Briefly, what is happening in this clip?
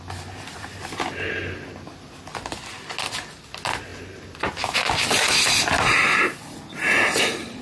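Soft handling noise.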